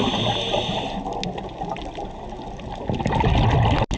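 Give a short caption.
Scuba diver breathing underwater through a regulator.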